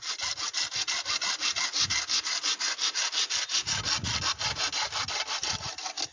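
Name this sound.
hacksaw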